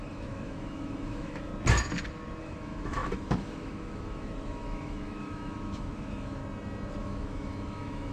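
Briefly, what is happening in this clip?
Steady hum of factory machinery, with several fixed tones, on a large machine-shop floor.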